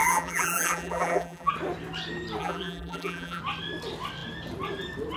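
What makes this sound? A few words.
puppy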